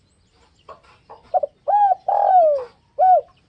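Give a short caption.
Spotted dove cooing.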